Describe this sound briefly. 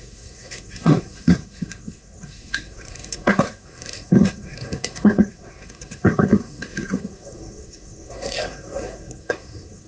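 Pumpkin pieces being cut and dropped into a steel pot of chopped banana stem and brinjal: irregular knocks and soft thuds.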